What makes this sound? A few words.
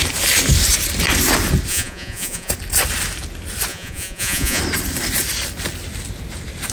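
angle grinder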